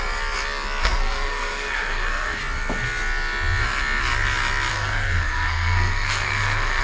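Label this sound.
pet trimmer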